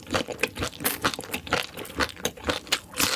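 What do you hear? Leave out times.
Close-miked chewing of crunchy food: dense, irregular crunching and crackling.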